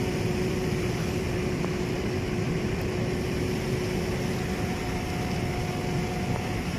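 Steady mechanical hum with a constant tone over a low rumble. A second, higher tone joins for about two seconds past the middle.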